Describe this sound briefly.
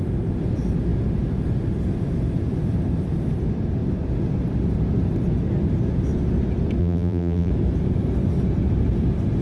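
Embraer 190 cabin noise in flight: the steady low rumble of its GE CF34 turbofan engines and rushing airflow, heard from a seat by the wing.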